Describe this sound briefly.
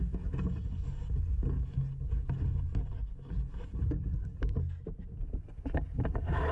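Thunder rolling.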